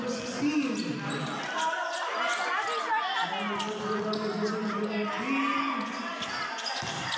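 A basketball being dribbled on a hard court, with repeated short bounces, under spectators' and players' voices calling out.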